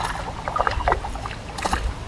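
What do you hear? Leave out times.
A hooked perch splashing at the water's surface in short irregular bursts as it is reeled to the boat and lifted out, over a low steady rumble.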